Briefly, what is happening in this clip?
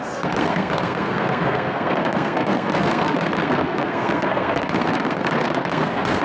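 Fireworks display: a dense barrage of aerial shells bursting in rapid bangs and crackling.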